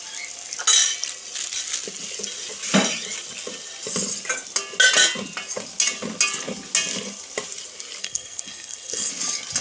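A plastic rice spoon scraping and clacking against the metal inner pot of an electric rice cooker as vegetables and soya chunks are stirred while frying in oil, over a faint sizzle. The strokes are irregular; the loudest clack comes a little past four and a half seconds in.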